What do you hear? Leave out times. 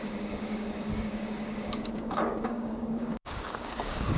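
Wind rushing over the camera as a mountain bike rolls fast down a paved road, with a steady low hum from the bike.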